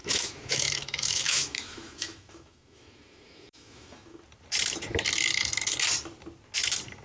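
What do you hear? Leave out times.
Mercedes-Euklid Model 1 mechanical calculator being worked by hand: faint metallic clicks and rattling from its carriage and intermediate gears as the carriage shifts.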